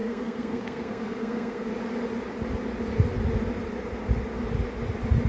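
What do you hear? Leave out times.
Honey bee swarm buzzing: a steady, continuous hum of many bees' wings.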